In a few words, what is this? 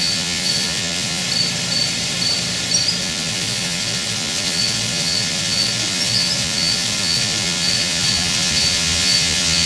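cricket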